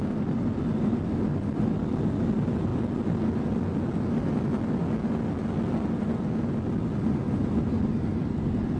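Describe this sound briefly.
Cabin noise inside an Airbus A321-211: the steady run of its CFM56 engines and a low rumble from the wheels as the jet rolls along the ground after landing.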